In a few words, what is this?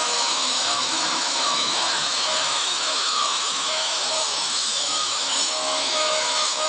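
angle grinder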